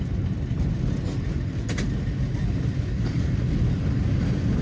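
San Francisco cable car riding along, a steady low rumble, with one sharp clack about two seconds in.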